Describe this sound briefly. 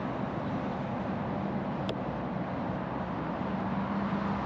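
Road traffic at a multi-lane intersection: cars driving past, the noise growing gradually louder.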